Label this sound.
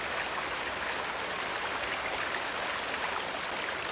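running water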